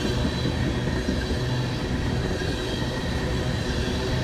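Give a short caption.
A freight train's tank cars rolling past close by: a steady rumble of steel wheels on rail with a high, steady squeal from the wheels and the odd click from the rail joints.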